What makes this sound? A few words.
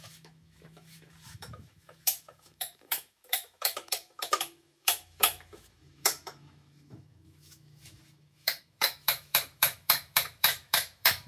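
mallet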